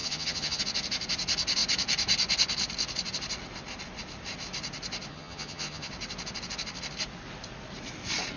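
Black coloured pencil shading lightly on paper: rapid, even back-and-forth scratching strokes, faint, that stop about three seconds in.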